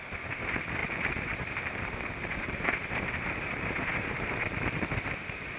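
Go-kart driving at speed on a track, heard through an onboard camera: a muffled rumble and crackle of wind and engine, with no clear engine note.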